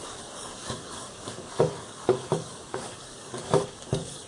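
A string of light, irregular knocks and taps, about seven in a few seconds, from a steam iron and hands handling paper on a wooden tabletop.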